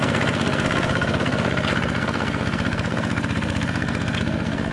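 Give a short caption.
Kubota ZT-series single-cylinder diesel engine of a walk-behind two-wheel tractor running steadily under load as it pulls cage wheels and a harrow through paddy mud.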